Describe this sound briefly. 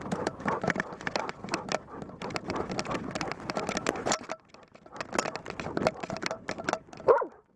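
A moose-hunting dog barking at a moose it has found, heard very close from a camera on the dog itself. It gives fast runs of barks.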